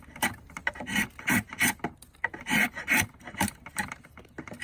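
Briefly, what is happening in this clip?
Draw knife shaving a black locust peg blank on a shave horse, in repeated pull strokes as the blank is squared.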